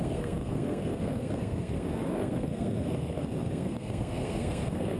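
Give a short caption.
Loud, steady wind rush on a camera microphone moving at downhill-skateboarding speed, mixed with the low rumble of skateboard wheels rolling over rough asphalt.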